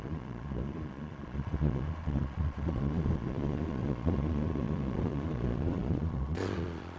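The rider's own vehicle moving along the road: low engine and road rumble with wind buffeting the microphone. A short falling sweep comes in near the end.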